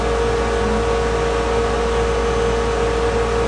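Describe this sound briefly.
Steady electrical hum: a constant mid-pitched tone with fainter steady overtones over a light hiss.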